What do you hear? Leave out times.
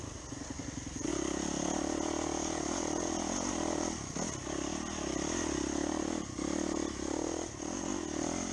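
Off-road motorcycle engine running hard along a rough dirt trail, its revs rising and dropping again and again with throttle and gear changes. Scattered knocks come from the bike over the stony, rutted track.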